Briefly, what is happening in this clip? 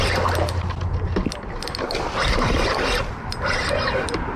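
Spinning reel being cranked to retrieve line, its gears whirring with sharp clicks from the handle and bail, irregular rather than steady.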